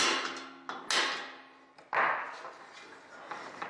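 Two sharp hammer blows on a center punch, marking a hole location on a steel hinge strap. The second blow rings briefly. A duller knock follows about one and a half seconds in.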